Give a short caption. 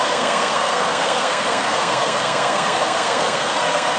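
Fast floodwater rushing in whitewater over and around a concrete slab: a loud, steady rush of churning water with no let-up.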